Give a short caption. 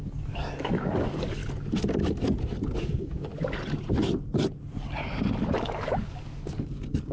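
Water being splashed and sloshed in a fishing kayak as it is rinsed out by hand. It comes as a run of irregular splashes.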